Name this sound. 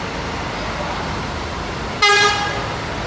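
bus horn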